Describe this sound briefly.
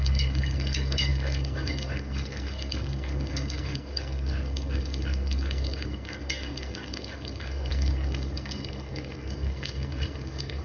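A litter of puppies lapping and slurping wet mash from a shared stainless-steel bowl: many small wet clicks and smacks, over a steady low hum.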